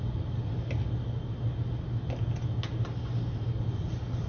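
A few light clicks and taps as a soldering iron and a plastic solder-wire tube are handled and set down on a desk, over a steady low hum.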